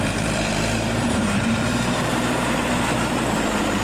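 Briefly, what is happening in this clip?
John Deere 5603 tractor's diesel engine running as it drives and works its 542 front loader on gravel, the engine speed rising and falling several times.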